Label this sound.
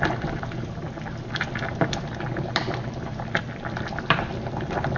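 knife chopping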